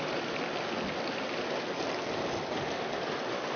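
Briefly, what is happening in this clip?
Heavy rain falling steadily in a thunderstorm.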